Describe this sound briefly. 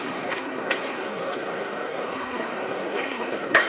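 Pasta in a cream sauce sizzling and simmering in a frying pan while it is tossed and stirred with kitchen utensils.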